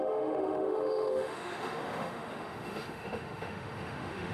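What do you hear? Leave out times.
Amtrak California passenger train passing close by.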